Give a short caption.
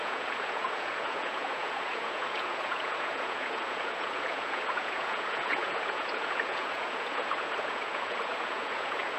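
Small stream running over rocks, a steady rushing heard through a trail camera's microphone.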